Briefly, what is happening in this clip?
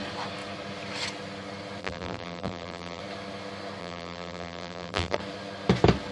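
Scattered clicks and knocks of hard plastic as a copier's spacer-roller unit is handled and worked on with a small tool.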